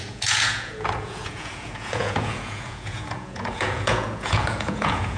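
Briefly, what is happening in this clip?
Hard plastic toy pieces being handled on a tabletop.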